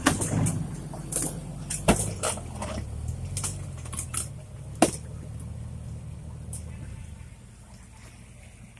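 Off-road 4x4's engine running at low revs, with several sharp knocks over it, the loudest a little past halfway; the engine fades near the end.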